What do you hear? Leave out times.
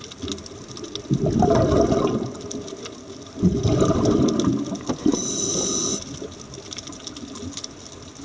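Scuba breathing heard underwater.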